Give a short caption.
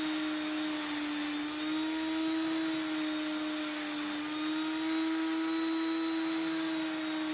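Electric grinder spindle with a mounted grinding stone running with a steady hum while a steel CV joint part is ground against it, with a hiss of abrasion.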